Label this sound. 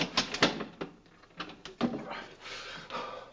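knocking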